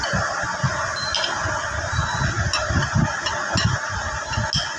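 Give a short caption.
A metal spoon scraping and clinking against glass bowls as chopped onion and tomato are tipped out, with irregular sharp clinks and soft bumps of the bowls being handled, over steady background noise.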